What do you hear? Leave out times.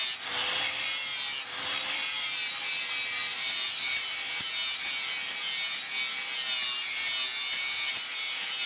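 Hammer blows on a flat steel blade made from a chainsaw bar, lying on an anvil.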